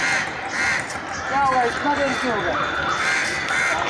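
Crows cawing repeatedly in the trees, with a faint voice partway through.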